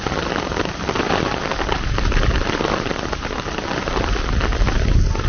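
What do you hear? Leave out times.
Steady rain falling and pattering on surfaces, a continuous dense hiss of drops.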